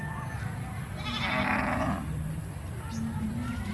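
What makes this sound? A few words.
farm animal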